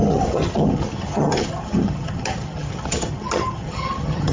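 A cat scratching and pawing at the inside of a cardboard box: a run of irregular cardboard scrapes and rustles, roughly two a second.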